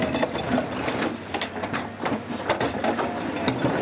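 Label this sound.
hydraulic breaker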